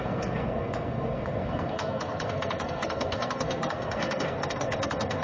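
A metal spatula clanks rapidly against a steel wok of chicken karahi, about seven strikes a second from about two seconds in. Under it runs steady frying sizzle with the burner flame.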